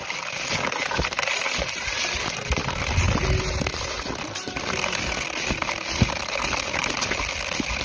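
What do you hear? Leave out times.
Plastic toy truck wheels rolling over gritty concrete: a steady scraping rattle with scattered sharp clicks.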